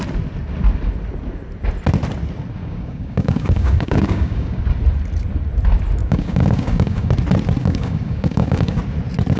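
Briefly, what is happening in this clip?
Fireworks display.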